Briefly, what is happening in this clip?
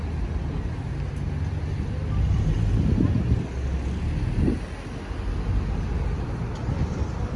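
City street traffic.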